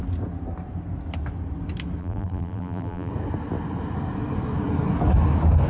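Handling noise from a hand-held camera being moved close to the ground: scattered light clicks and rustles over a steady low hum, with a few low thumps about five and a half seconds in.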